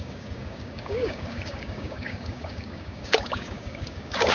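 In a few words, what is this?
water splash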